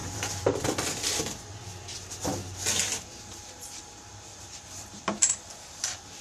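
Scattered clinks and knocks of small hard objects being picked up, moved and set down on a workbench, the sharpest a little after five seconds in.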